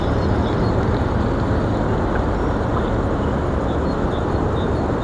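Steady low outdoor rumble with no distinct events. Near the end, a louder rushing of flowing river water comes in.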